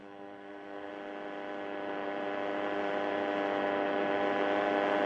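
A steady hum at one unchanging pitch, thick with overtones, growing gradually louder over the first few seconds and then holding level.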